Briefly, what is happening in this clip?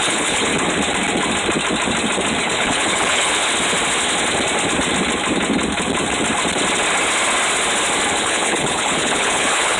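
Dodge Ram's 5.7 Hemi V8 running with a rapid knocking from bad connecting-rod and crankshaft bearings.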